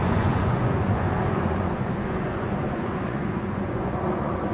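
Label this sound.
engine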